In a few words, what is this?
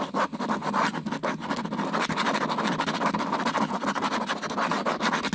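pen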